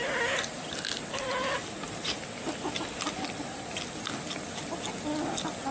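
A hen clucking on and off, with the small clicks of someone chewing tough, chewy roasted cow-hoof skin.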